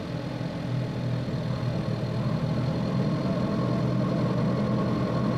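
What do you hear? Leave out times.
Ford Focus RS's 2.3-litre turbocharged four-cylinder engine running at low speed as the car creeps up onto drive-on ramps. It grows louder under the load of the climb.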